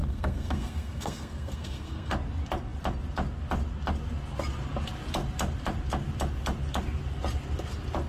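Meat cleaver chopping braised and roast pork on a thick round wooden chopping block: quick, irregular sharp chops, about two to three a second and coming closer together in the second half, over a steady low hum.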